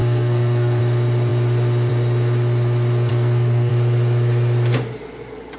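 Metal lathe running with a steady low hum while a chambering reamer cuts a .308 Winchester chamber in a rifle barrel. The motor is switched off with a click about four and a half seconds in, and the hum stops almost at once.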